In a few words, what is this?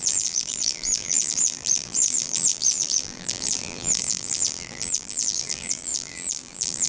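tamarin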